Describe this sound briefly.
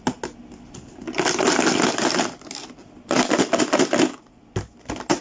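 Hard plastic toy pieces clicking and clattering as a pink plastic carry case is handled and opened and small plastic doll accessories are taken out.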